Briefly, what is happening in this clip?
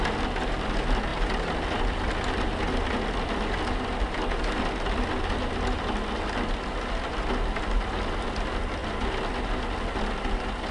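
Steady rain pattering on a window pane, with many small drop ticks over a constant low rumble.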